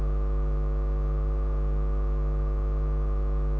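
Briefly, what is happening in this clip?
Steady low electrical mains hum.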